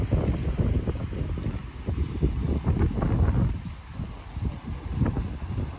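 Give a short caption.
Fountain jets splashing down into a shallow basin, a steady rushing hiss of water.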